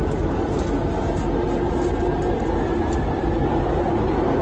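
Steady running noise inside a Kawasaki C151 metro carriage as the train travels: a low rumble of wheels and running gear on the rails, with a faint steady tone above it.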